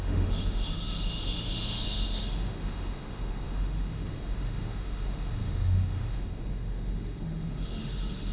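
Canon imageRUNNER 2525W copier powering up after a restart: a steady low hum of its motors and fans. A high whine comes in about half a second in and lasts about two seconds, then returns near the end.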